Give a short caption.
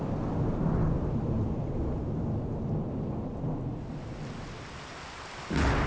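Thunder from a lightning storm.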